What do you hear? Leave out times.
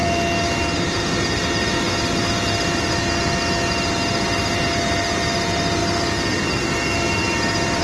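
Helicopter engine and rotor running steadily, heard from inside the cabin with the side door open: a loud, even noise with several steady whining tones.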